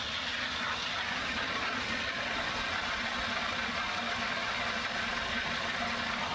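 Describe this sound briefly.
Garden hose nozzle spraying water into a plastic five-gallon bucket.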